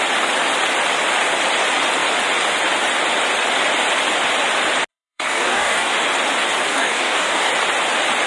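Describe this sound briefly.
Heavy rain pouring down steadily in a rainstorm, a dense even hiss of rain on pavement and foliage.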